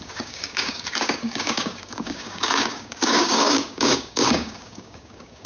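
Cardboard box being handled and opened by hand: a run of clicks and rustles, with a longer scraping rasp about two and a half seconds in and two sharp bursts soon after.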